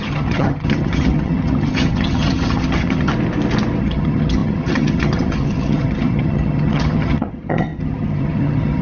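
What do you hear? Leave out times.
Kitchen work sounds over a steady hum: seaweed soup poured from a glass container into a ceramic pot, with clinks and knocks of glassware, dishes and utensils.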